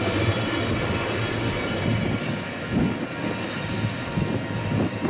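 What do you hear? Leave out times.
Amtrak passenger train led by a Siemens SC-44 Charger diesel locomotive rolling past close by.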